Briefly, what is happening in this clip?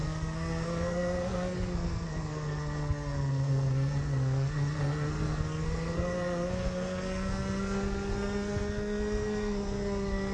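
Rotax Max Junior 125cc two-stroke kart engine heard onboard the kart at speed. Its pitch climbs on the straights and drops several times as the driver lifts off for corners.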